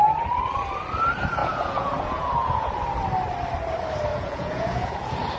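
Emergency vehicle siren in a slow wail, its pitch rising quickly and falling slowly over a few seconds each time, over a low rumble of road traffic.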